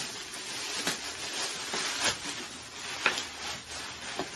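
Clear plastic bag and packing paper crinkling and rustling as an item is unwrapped by hand, with a few sharper crackles about a second apart.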